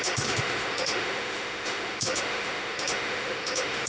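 Computer mouse and keyboard clicks: about ten faint, short clicks at uneven spacing as text is selected, copied and pasted.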